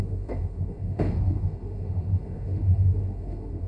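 Low, steady rumble of an Indian Railways passenger train running through a station, heard from inside the coach, with two short sharp knocks about half a second and just over a second in.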